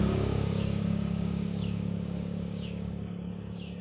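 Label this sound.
vehicle engine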